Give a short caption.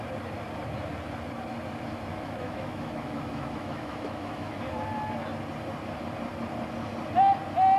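Small industrial diesel shunter's engine running steadily as the locomotive moves slowly out of its shed, an even low drone.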